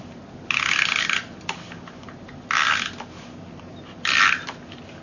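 Handheld tape-runner adhesive dispenser drawn across cardstock with a ratcheting whir, laying adhesive on the back of a piece of cardstock. Four short passes, each under a second, the first already under way at the start, followed by a few light clicks near the end.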